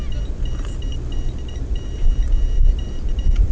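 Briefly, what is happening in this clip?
Wind rumbling on the microphone.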